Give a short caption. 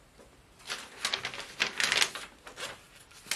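Paper and a plastic mailer bag being handled.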